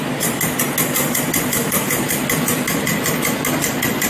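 Wire whisk beating curd with ground spices in a bowl, its tines clicking against the bowl's side in a quick steady rhythm of about four or five strokes a second.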